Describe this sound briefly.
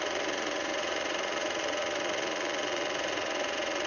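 Super 8 film projector running: a steady mechanical whir with a constant hum that never changes in pitch or level.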